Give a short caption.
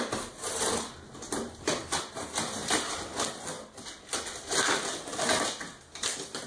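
A taped cardboard box being opened by hand: an irregular run of quick scratching and crackling strokes as packing tape is cut and torn and the cardboard scraped.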